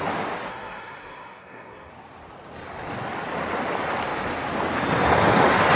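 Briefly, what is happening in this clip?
Gentle Black Sea waves breaking and washing over a pebble beach, coming in swells that rise and fall.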